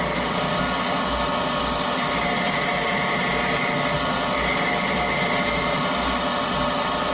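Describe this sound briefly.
Small bench metal lathe running steadily while a lathe tool turns down a red-and-black ebonite rod to form the tenon for an M10 thread.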